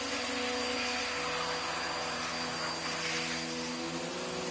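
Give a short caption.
High-velocity pet dryer blowing air through its hose onto a dog's thick double coat: a steady rush of air over a motor hum whose pitch shifts a few times.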